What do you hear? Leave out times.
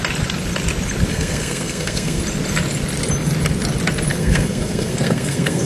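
Two Percheron draft horses walking past, their hooves clopping on soft tilled soil, with harness and chains jangling. Under them runs a steady low rumble of a wheeled forecart and tire drag scraping over the dirt.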